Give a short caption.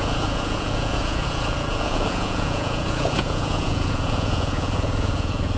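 Kawasaki KLX230's single-cylinder engine running steadily while riding a trail.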